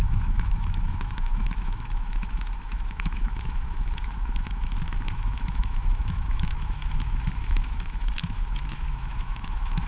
Siaudiniai, Lithuania, contact with tiny ice
lost hope for winter...but there were minus 1-2 degrees C last night, so it formed tiny ices on small rivers. contact microphone on the ice.